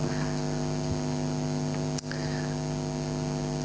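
Steady electrical mains hum and buzz in the sound system, one unchanging chord of low tones, with a single brief click a little after two seconds in.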